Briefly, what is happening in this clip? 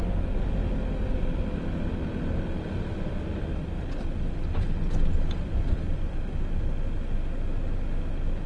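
Motorhome driving slowly, engine and tyre noise heard from inside the cab as a steady low hum.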